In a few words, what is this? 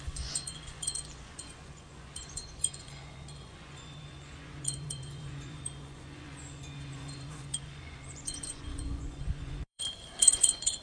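wind chime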